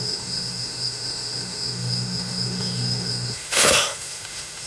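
Crickets chirping steadily under a low, steady drone. The drone stops about three and a half seconds in, and a short, loud whoosh follows at once.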